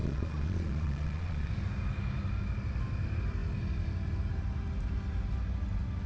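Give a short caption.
Off-road vehicle engine running steadily at a constant speed, a low even rumble, with fainter engines further off.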